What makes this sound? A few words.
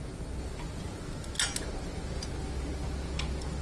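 socket wrench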